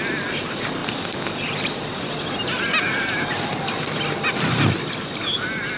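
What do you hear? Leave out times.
Zebra finches calling: many short chirps and nasal, honk-like calls, scattered throughout, over a faint, evenly pulsing high tone.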